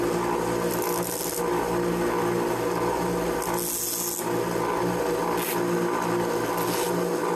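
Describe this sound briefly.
Small vertical belt sander running with a steady motor hum while a thin wooden strip is pressed against the moving belt again and again, giving short bursts of wood being ground down.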